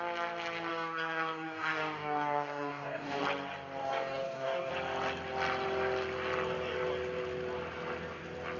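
Pitts S-1S aerobatic biplane's four-cylinder Lycoming engine and propeller running during an aerobatic routine. The pitch falls over the first three seconds or so, then holds steady.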